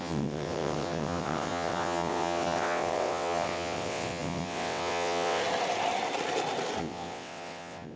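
Gauge 1 radio-controlled live-steam locomotive running, a steady rushing hiss of steam. It dies down about six and a half seconds in and cuts off abruptly just before the end.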